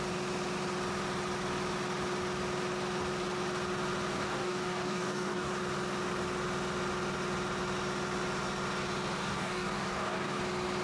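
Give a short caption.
FMC LMD2000 deicer truck running steadily with its boom raised.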